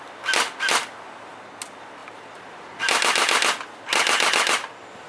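CMO22 electric airsoft rifle firing: two single shots on semi-auto, then two short rapid full-auto bursts about a second apart.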